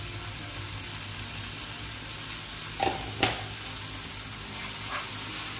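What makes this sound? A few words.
frying pan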